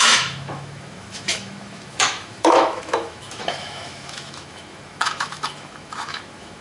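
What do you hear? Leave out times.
Scattered metal clinks and knocks as a wrench and a removed engine cap are handled and set down, each with a short ring.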